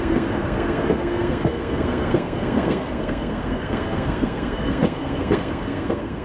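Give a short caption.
South Western Railway third-rail electric multiple unit pulling out of a platform: a steady rolling rumble with sharp wheel clicks over rail joints at an uneven pace.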